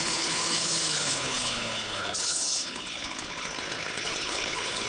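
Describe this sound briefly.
Two-stroke petrol disc cutter running at idle.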